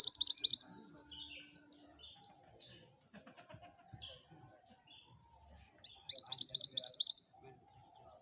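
Minivet ('mantenan gunung') singing: a quick string of about nine sharp, high, rising notes lasting a little over a second, repeated about six seconds in, with soft scattered chirps between.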